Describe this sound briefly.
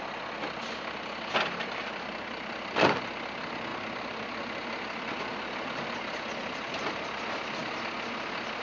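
DaDee Scorpion automated side-loader garbage truck running while its hydraulic arm grips, lifts and sets down a wheeled trash cart, with several sharp clunks of the arm and cart.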